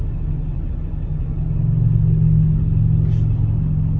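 Low, steady car engine hum that swells a little louder about halfway through.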